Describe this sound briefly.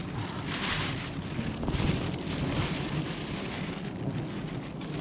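A plastic bag rustling and crinkling as it is handled.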